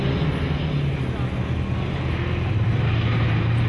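Off-road racing vehicle's engine running at speed, a steady low drone under a broad hiss, growing a little louder near the end.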